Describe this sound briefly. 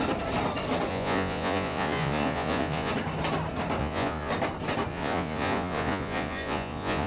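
Calico Mine Train cars rolling on their track, the wheels clattering in a steady rapid run of clicks over the rail joints. A low steady hum comes and goes under the clatter.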